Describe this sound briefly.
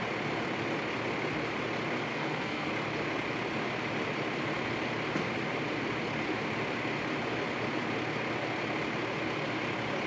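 Utility bucket truck's engine running steadily while its boom is raised to the power lines.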